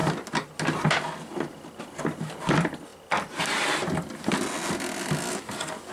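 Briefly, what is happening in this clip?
Plastic housing parts of a Hunter 32500 evaporative humidifier being handled and fitted together: a run of clicks, knocks and rattles.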